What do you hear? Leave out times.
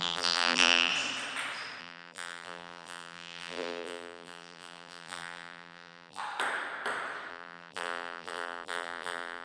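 Table tennis rallies: the celluloid-type plastic ball clicking back and forth off the table and the rubber-faced bats in quick runs of hits, with short pauses between points.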